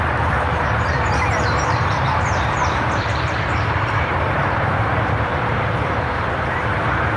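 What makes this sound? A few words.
birds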